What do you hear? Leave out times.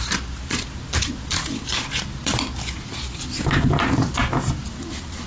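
A deck of angel oracle cards being picked up and handled.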